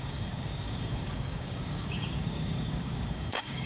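A single sharp air rifle shot about three and a half seconds in, followed a moment later by a fainter click. A steady chirr of insects runs underneath.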